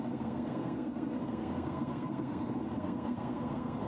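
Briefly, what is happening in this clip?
Pilatus PC-9M's turboprop engine and propeller heard on board in flight: a steady loud drone with a high turbine whine that wavers slightly in pitch as the power changes.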